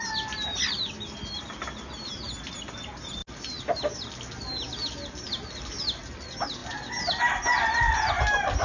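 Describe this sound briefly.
Bantam chicks peeping over and over in quick, falling peeps while bantam hens and a rooster cluck.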